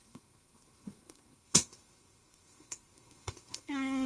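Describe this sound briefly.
Scissors cutting and handling stiff cardboard-and-plastic toy packaging: light clicks and rustles.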